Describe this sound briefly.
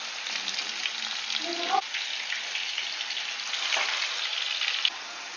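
Chicken pieces deep-frying in hot oil in an iron kadai.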